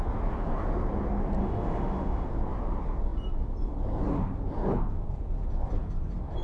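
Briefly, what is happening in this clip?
Wind buffeting and road rumble picked up by an action camera on a moving bicycle, steady throughout.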